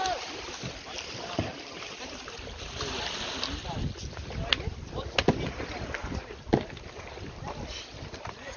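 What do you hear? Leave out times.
Gusty wind buffeting the microphone in low, surging rumbles, with faint voices underneath.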